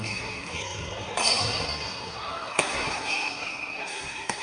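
Badminton rally: about four sharp racket hits on the shuttlecock, roughly a second and a half apart, ringing in a large hall, with high squeaks of shoes on the court mat between them.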